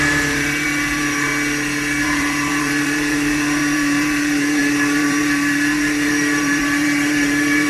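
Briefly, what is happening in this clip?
2001 Haas VF-2B CNC vertical mill spindle driving an end mill through a metal workpiece, a steady machine whine mixed with cutting noise.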